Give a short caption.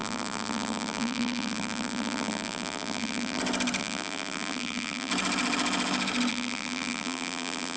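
McNaughton Center Saver coring blade in a steady plunge into a bowl blank spinning on a wood lathe: a continuous cutting hiss over the lathe motor's steady hum.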